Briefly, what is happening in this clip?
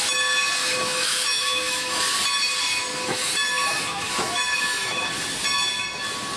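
Strasburg Rail Road No. 90, a 2-10-0 steam locomotive, standing and hissing loudly with escaping steam. Several steady, whistling tones run through the hiss.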